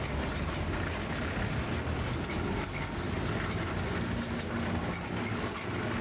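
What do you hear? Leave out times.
Construction hoist cage running on its mast, with a steady mechanical rattle and clatter of the steel cage.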